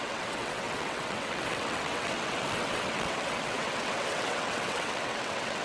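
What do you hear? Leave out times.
Gulf of Mexico surf washing in over shallow sand.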